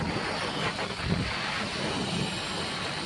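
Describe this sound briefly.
Rushing wind buffeting the microphone during a fast zipline ride, a steady loud roar with a heavy, fluttering low rumble, mixed with the rolling of the zipline trolley's pulley along the steel cable.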